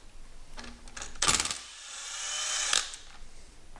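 Cordless drill-driver spinning bolts out of a stripped engine block through a socket: short bursts of the motor with a rapid rattling, the loudest about a second in.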